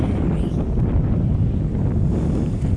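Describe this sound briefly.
Wind buffeting the camcorder microphone: a steady low rumble with no distinct events.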